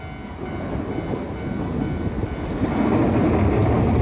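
Hiroden 3900-series articulated tram approaching and passing close by, its rumble on the rails growing steadily louder. A faint whine falls slowly in pitch near the end. Wind buffets the microphone.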